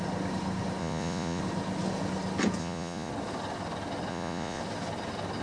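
Yacht's Volvo Penta inboard diesel running steadily at low revs. A low steady hum drops out about two and a half seconds in, at the same moment as one brief sharp sound, the loudest thing here.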